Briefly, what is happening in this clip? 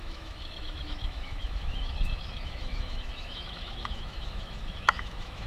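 Low rumble of a distant Boeing 737-800's CFM56 jet engines at takeoff power, mixed with wind on the microphone.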